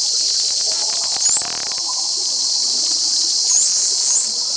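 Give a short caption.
Bottlenose dolphins underwater: about five short rising whistles and a few scattered clicks over a steady high hiss.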